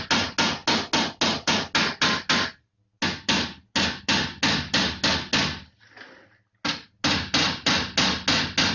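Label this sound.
hammer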